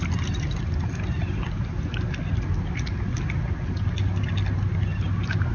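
A dog's metal collar tags jingling briefly at the start, then scattered small clicks and crunches as the dog mouths and chews cicadas off the patio, over a steady low hum.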